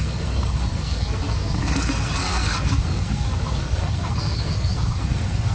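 Low steady rumble of an approaching diesel locomotive still far off, with birds chirping over it. Two short bursts of hiss come about one and a half seconds in.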